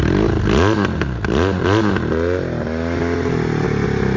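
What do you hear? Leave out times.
Twin-cylinder engine of a Kawasaki Ninja 300-replica motorcycle revved in repeated quick blips through an aftermarket silencer.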